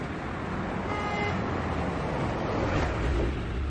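Road traffic with motor vehicles driving past, a steady noise of engines and tyres. A short pitched tone sounds about a second in, and a deeper engine rumble swells near the end as a bus passes close.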